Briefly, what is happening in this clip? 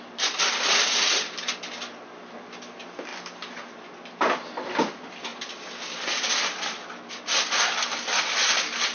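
Aluminium foil crinkling and rustling as it is pressed and crimped over the rim of a metal baking pan. It comes in repeated irregular bursts.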